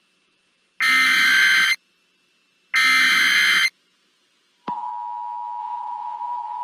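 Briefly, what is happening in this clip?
Emergency Alert System alert opening.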